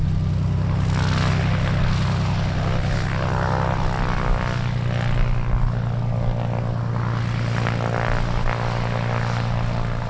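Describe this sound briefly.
Light aircraft's piston engine and propeller running close by.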